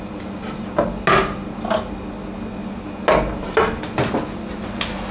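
Metal cookware clanking: a series of about seven sharp knocks and clatters, the loudest about one and a half seconds in, as a freshly baked loaf's pan and lid are handled.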